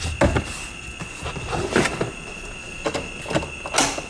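Four or five short, sharp clicks and knocks, the loudest about four seconds in, over a faint steady high-pitched whine.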